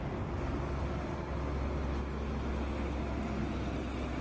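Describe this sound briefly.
Street traffic: a city bus and cars drive past with a steady engine and tyre rumble.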